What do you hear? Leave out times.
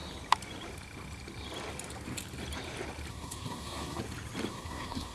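Hoofbeats of a reining horse moving and turning in soft arena dirt, irregular and muffled.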